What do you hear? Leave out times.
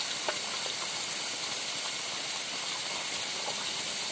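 A steady, even hiss of outdoor background noise. Over it are a few faint clicks.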